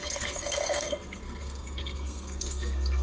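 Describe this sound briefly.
Cooled black coffee being poured in a steady stream from a jug into a glass mug over ice cubes, splashing and filling as it goes.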